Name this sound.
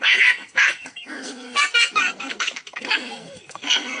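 dog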